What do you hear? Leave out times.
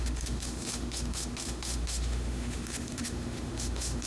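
Gloved hands and a small tool picking and brushing aluminium drill shavings away from a freshly drilled hole in a motorcycle engine casing: irregular light clicks and scratches over a low steady hum.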